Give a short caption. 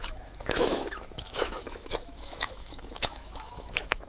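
Biting into and chewing a large pan-fried dumpling, its browned wrapper crunching in irregular bites and chews.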